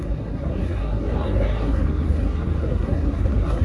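Steady low rumble of a railway station platform with a passenger train standing alongside, with faint distant voices a little after a second in.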